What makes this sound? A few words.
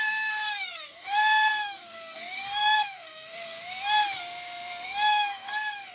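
rotary tool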